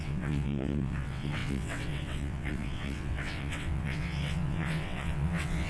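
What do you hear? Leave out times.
A runner's quick, even footfalls on a concrete path, with the runner's breathing close to the microphone.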